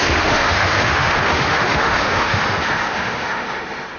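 Audience applauding, a dense patter of many hands clapping that slowly dies away toward the end.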